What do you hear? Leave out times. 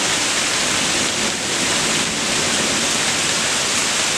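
Rain falling steadily in a thunderstorm: a constant, even hiss.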